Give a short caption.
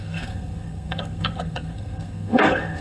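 Sharp metallic clinks and taps of steel parts and a steel rod against the pump shaft and housing while a pump's mechanical shaft seal is worked off by hand, over a faint steady hum.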